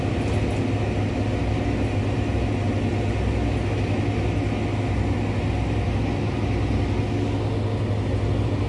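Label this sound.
boat engine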